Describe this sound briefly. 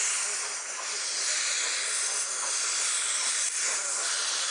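Steam locomotive hissing loudly as it pulls away with a train, steam escaping at the front end.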